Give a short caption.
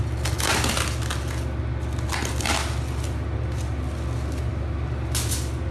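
A few short handling noises, hands touching the risen dough and its glass bowl, over a steady low background hum.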